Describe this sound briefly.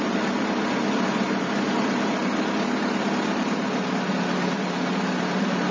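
Wheel loader's diesel engine running steadily while its newly repaired air compressor pumps up the air-brake pressure.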